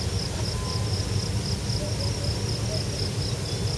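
Insect chirping, cricket-like: a faint, steady, high-pitched pulsing trill, over a low outdoor rumble.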